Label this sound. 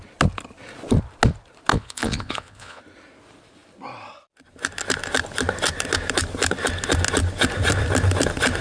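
hatchet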